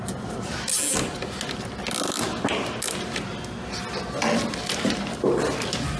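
Hand work on a truck's plastic headlight housing and wiring: two short rasping, ratchet-like bursts about a half and one and a half seconds in, followed by scattered clicks and light scrapes.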